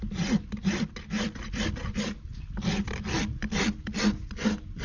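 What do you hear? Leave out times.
A farrier's hoof rasp is drawn back and forth across the underside of a horse's hoof, dressing it level during a trim.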